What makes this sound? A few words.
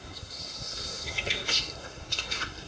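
animal calls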